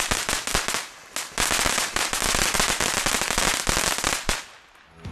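NICO Feuertonne fountain battery burning with loud, dense crackling: a rapid stream of small pops from its crackling stars. It eases off briefly about half a second in, picks up again, and cuts off suddenly near the end.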